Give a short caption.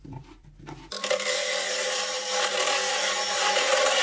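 Wood lathe spinning with a gouge cutting the turning wood.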